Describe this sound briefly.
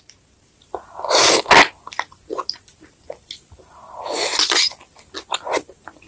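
Close-miked eating of soy-sauce marinated raw crab.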